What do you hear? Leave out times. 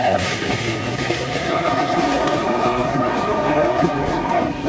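Metre-gauge passenger train running, heard from an open coach doorway with wind rush and wheel noise on the track.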